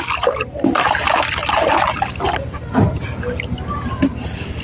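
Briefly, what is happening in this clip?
Hands working wet mud in a plastic basin of muddy water: mud squelching and water sloshing, with crumbled mud chunks and clumps splashing, trickling and dripping back into the water. The sound is irregular and crackly.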